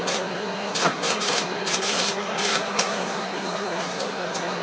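Steady hum of an idling car engine, with irregular short scuffs and rustles of footsteps and clothing on wet tarmac and a soft knock about a second in.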